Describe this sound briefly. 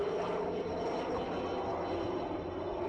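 Aérospatiale Alouette III helicopter flying overhead: the high, steady whine of its Turbomeca Artouste turbine over the rumble of the rotors.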